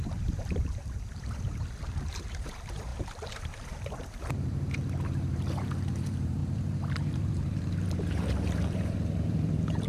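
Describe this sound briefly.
Wind buffeting a kayak-mounted camera's microphone over water, with small splashes.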